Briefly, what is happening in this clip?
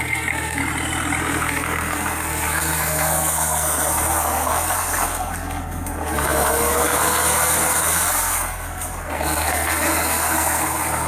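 John Deere tractor's diesel engine running steadily under load as its iron cage wheels churn through a flooded paddy, with water and mud splashing.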